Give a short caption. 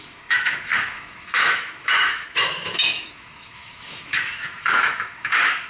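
Metal drawer runners being hooked into and pushed along a steel IKEA Helmer cabinet side panel: a dozen or so sharp metallic clicks and clanks, irregularly spaced, as the runners' hooks snap into the panel's holes.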